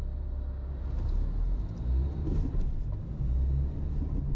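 Low, steady rumble of a car's engine and tyres heard from inside the cabin while it drives.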